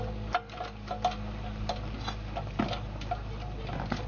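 Mini excavator's engine running steadily under load while it digs a trench, with irregular sharp clicks and knocks from the bucket working through sandy, stony soil.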